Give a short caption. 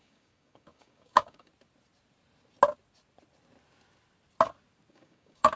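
Stack of paper cups being handled: about a dozen sharp, papery taps and clicks at irregular intervals, some in quick pairs, as the cups are moved and knock against each other.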